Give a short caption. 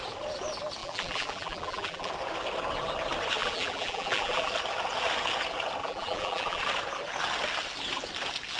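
Many birds calling and chirping at once, with some lower, longer calls in between and scattered short clicks and knocks throughout.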